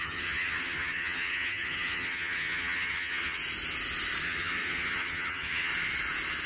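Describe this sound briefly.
Plasma torch of a gantry CNC plasma cutting table cutting 2 mm galvanized steel sheet.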